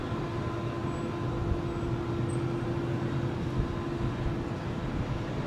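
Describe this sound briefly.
Steady low rumble of a passing commuter train over the city's background noise.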